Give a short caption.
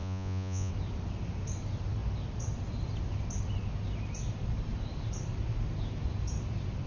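Birds chirping in the trees.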